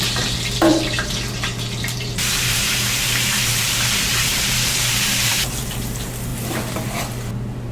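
Beef sizzling in a hot frying pan as a steady hiss, which cuts in sharply a couple of seconds in and stops a few seconds later. Just before that, about a second in, there is a single metal clank of tongs against a steel pan.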